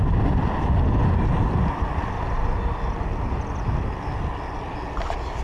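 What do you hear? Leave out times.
Wind buffeting the microphone of a chest-mounted GoPro Hero 3 while riding a bicycle along a paved road: a loud, gusty low rumble that rises and falls throughout, with a fainter steady hiss above it.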